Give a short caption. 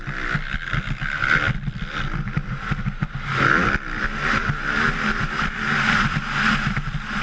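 Motocross bike engine revving hard, its pitch rising and falling again and again through the gears and throttle changes, heard from the rider's helmet-mounted camera.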